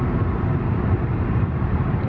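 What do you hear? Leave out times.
Steady low rumble of a moving vehicle, heard loud and close.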